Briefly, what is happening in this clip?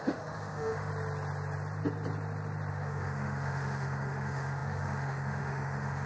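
Caterpillar hydraulic excavator's diesel engine running steadily while the machine digs and swings its boom.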